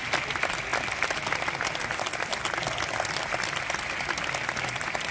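Dense, steady patter of many small sharp hits with no break.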